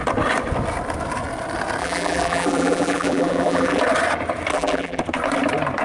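Skateboard wheels rolling over concrete as the rider goes up a steep bank, then a run of sharp knocks from about four seconds in as the board clatters away and the rider slams onto the concrete.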